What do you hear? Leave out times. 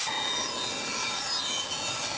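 Bandsaw running steadily, its blade resawing a black walnut board, with the tone of the cut shifting abruptly a few times.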